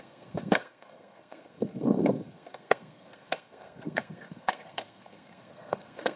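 Skateboard on concrete: a series of sharp wooden clacks as the deck and wheels hit the ground, the loudest about half a second in. A short rough rolling scrape comes about two seconds in.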